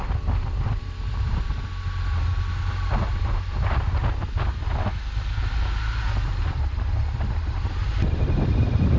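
Wind buffeting the microphone of a BMW R1200RT motorcycle on the move, with the bike's running and road noise under it; it grows louder in the last few seconds.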